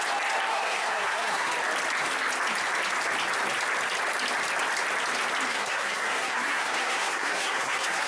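A roomful of people applauding, dense steady clapping throughout, with one drawn-out high call rising over it near the start.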